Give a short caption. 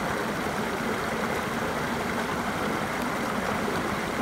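Mountain stream rushing and gurgling over rocks, a steady unbroken wash of water, with a few faint taps.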